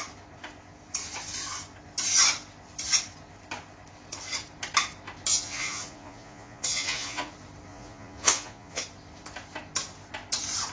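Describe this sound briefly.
Spatula scraping and clanking against a stainless steel kadai as thick, cooked upma is stirred and broken up, in irregular strokes, over a steady low hum.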